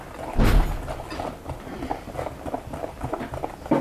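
Batter being beaten by hand in a glass bowl: a metal utensil clicks and scrapes irregularly against the glass. A loud thud comes about half a second in, and a smaller knock near the end.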